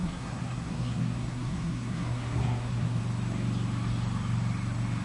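A motor engine running with a steady low drone, a little louder in the middle and easing off near the end.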